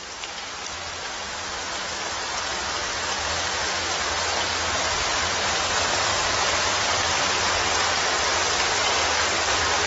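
Steady rain, faint, fading in slowly from about half a second in and swelling gradually, with scattered ticks of individual drops.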